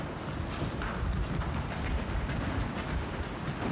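Hoofbeats of a horse cantering on sand arena footing: repeated dull thuds, roughly two a second.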